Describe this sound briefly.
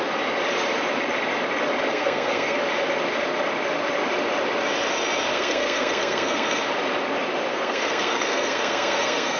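1993 Case 1845C skid steer loader's diesel engine running loud and steady at close range as the loader drives across the floor.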